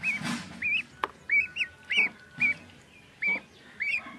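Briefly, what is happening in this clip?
Ducklings peeping continually in quick runs of short, high chirps, with intermittent splashing as they bathe and flap in a tub of water.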